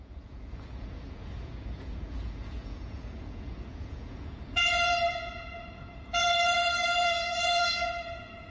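Frecciarossa 1000 high-speed train sounding its horn twice as it approaches: a short blast about four and a half seconds in, then a longer one of about two and a half seconds. Under it runs the low rumble of the moving train.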